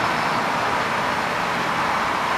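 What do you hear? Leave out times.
Steady outdoor rumble and hiss of distant vehicle noise that slowly fades.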